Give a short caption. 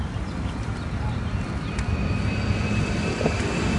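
Wind rumbling on the microphone while moving along a path.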